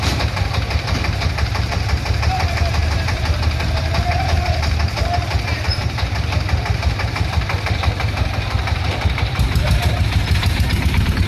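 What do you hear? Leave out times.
Single-cylinder horizontal diesel engine of a three-wheeled tractor dump truck idling with a steady, even beat.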